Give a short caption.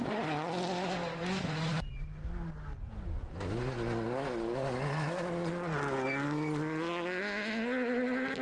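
Rally cars at full throttle on a gravel stage, one after another: engines revving hard, pitch climbing and dropping with each gear change, as they pass.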